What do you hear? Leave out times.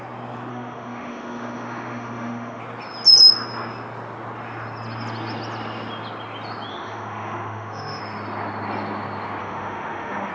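Scattered short, high bird chirps over a steady background hiss.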